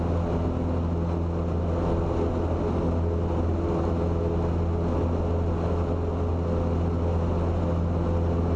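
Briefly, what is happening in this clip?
Light single-engine propeller plane's piston engine and propeller droning steadily in flight, heard from inside the cabin.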